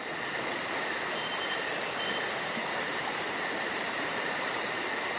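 Chorus of insects trilling steadily, with a fast, even pulsing chirp above the trill, used as nature ambience.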